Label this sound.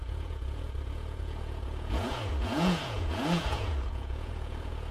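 motorcycle engine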